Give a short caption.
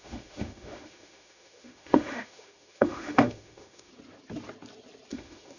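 Water splashing and sloshing in irregular bursts, with sharp knocks and clatters mixed in.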